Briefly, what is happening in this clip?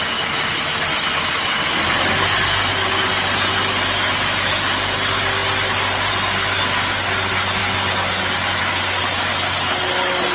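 Heavy vehicle engine running steadily under load during container loading.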